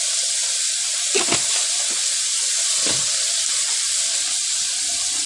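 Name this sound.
sizzling food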